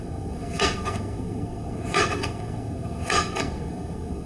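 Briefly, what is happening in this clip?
Serrated knife slicing through a yellow squash and striking a plastic cutting board.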